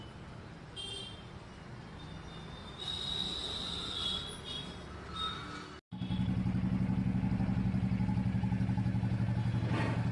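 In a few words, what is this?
motorcycle exhaust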